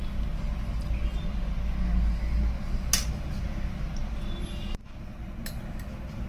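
Steady low background rumble, with a metal spoon clinking sharply against a glass about three seconds in as ice cream is spooned onto a falooda, and a few fainter clicks later. The rumble drops abruptly about five seconds in.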